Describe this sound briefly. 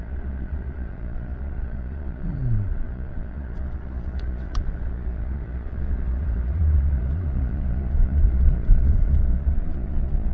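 Car cabin noise while driving.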